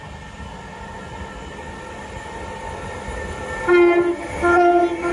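Train horn sounding two short blasts about three and a half and four and a half seconds in, over the steady low hum of electric trains.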